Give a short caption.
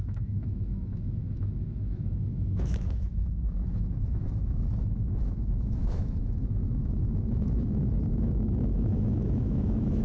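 Airliner cabin noise during landing.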